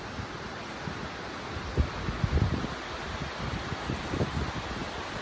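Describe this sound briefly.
Steady rush of water from the falls and creek.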